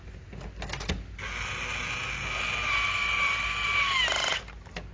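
Kid Nitro battery-powered toy drill driving a screw into the plastic car frame. A few light plastic clicks come first. About one and a half seconds in, a steady motor whine starts and lasts about three seconds, dipping in pitch at the end, and it stops with a brief burst of rapid clicking.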